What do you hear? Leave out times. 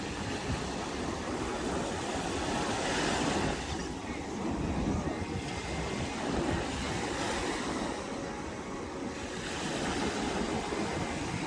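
Ocean surf breaking and washing up onto a sandy beach.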